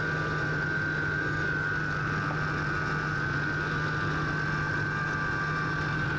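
Ford 5.4 V8 idling steadily under an open hood, with a steady high-pitched whine from a noisy alternator over it. The engine has a vacuum leak at a leaking intake manifold gasket, which is running it lean.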